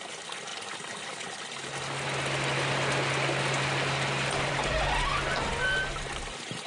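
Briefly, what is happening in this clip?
Steady trickle of running water.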